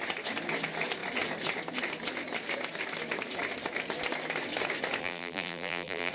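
A crowd of people applauding, a dense steady run of hand claps.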